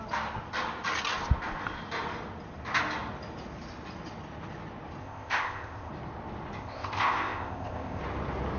Rummelsburg, Berlin, Germany - Taking down scaffolding from building
A beautiful spring day in Lichtenberg. Builders remove some scaffolding that was on a building to enable it to be painted. Recorded with Zoom h4 and wind-protection.